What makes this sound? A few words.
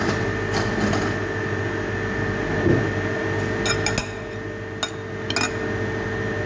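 spoon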